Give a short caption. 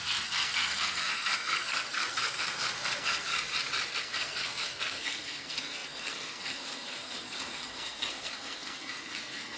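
Battery-driven TOMY Trackmaster toy tank engine (a 2012 Thomas chassis) running along plastic track: its small electric motor and gears whir with a fast, even clicking.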